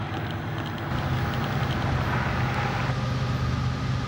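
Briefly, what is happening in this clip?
Diesel freight locomotives rumbling steadily.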